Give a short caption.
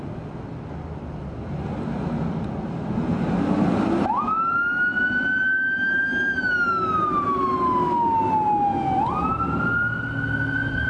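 2021 Pierce Arrow XT fire engine's diesel engine running as it pulls out.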